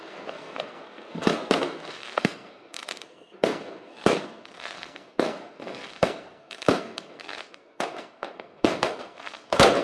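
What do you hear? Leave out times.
Fireworks going off.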